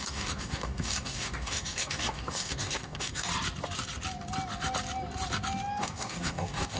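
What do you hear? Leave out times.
Pestle grinding and crushing chillies with salt in a mortar (coet and ulekan) for sambal goang: irregular scraping, rubbing and tapping strokes.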